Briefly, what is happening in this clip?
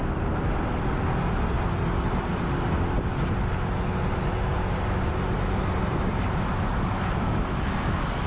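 Steady road and traffic noise heard from a motorbike riding through city streets: engines and tyres under a heavy low rumble, with no breaks.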